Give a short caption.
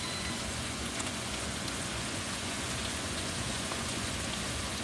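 Sliced onions and mushrooms frying in butter in a pan.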